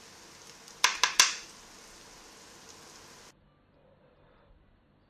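Chopped onion and garlic sizzling in hot oil in a nonstick wok, a steady hiss. About a second in come three quick sharp knocks, and the sizzle cuts off suddenly a little before the end.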